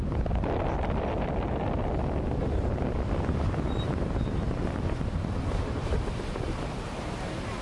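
Wind buffeting the microphone on the open bow of a moving lake boat, a steady low rumble, mixed with the wash of water along the hull.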